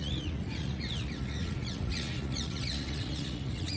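Many birds chirping and calling at once, a dense run of short, quick, falling chirps overlapping one another, over a low steady rumble.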